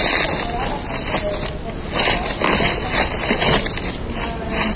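Footsteps crunching and rustling through dry fallen leaves and grass: a few quiet, irregular steps, with the loudest crunches about two to three seconds in.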